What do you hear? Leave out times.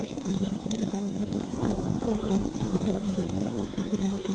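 Wind rushing over a bicycle-mounted camera's microphone at speed, with a steady low hum from the bike rolling on asphalt.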